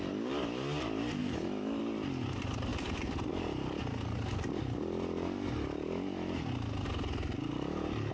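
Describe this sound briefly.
Yamaha YZ450F dirt bike's single-cylinder four-stroke engine running under constant throttle changes, its pitch rising and falling again and again as it is revved and eased off.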